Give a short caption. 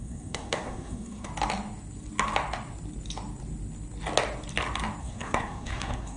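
Slate pencil being bitten and chewed close up.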